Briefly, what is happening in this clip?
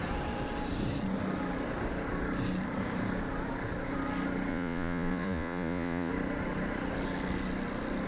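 Outboard motor running steadily at trolling speed, with water rushing in the boat's wake.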